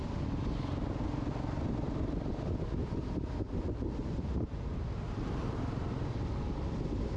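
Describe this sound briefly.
Motorcycle engine running as the bike is ridden along at road speed, its note drifting slightly with the throttle, over a steady rumble of wind and road noise.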